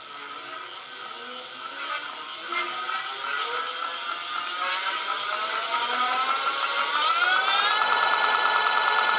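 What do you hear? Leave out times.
Crystalyte hub motor spinning free on the bench with an electric whine.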